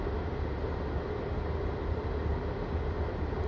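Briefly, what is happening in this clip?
Car heater blower fan running steadily inside the cabin: a constant rush of air through the dashboard vents over a low hum.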